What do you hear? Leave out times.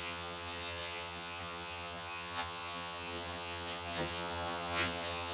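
Steady high-pitched drone of insects in the forest, with faint scattered clicks and short squeaks underneath.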